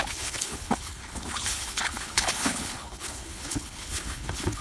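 Irregular rustling and crackling of tall grass stems brushed aside by people walking through them, with a few soft knocks of plastic buckets being handled near the end.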